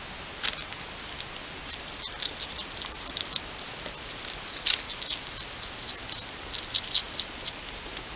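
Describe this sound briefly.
European hedgehog chewing food, a run of small irregular clicks and crunches over a steady hiss.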